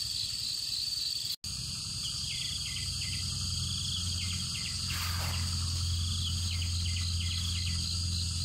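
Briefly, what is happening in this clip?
Insects chirping in the grass.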